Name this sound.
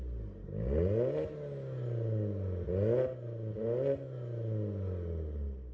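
car engine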